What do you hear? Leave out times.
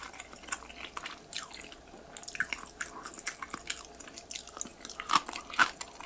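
Close-miked eating sounds: cold mul-naengmyeon noodles slurped from their broth and chewed, with many small wet clicks and smacks and drips of broth.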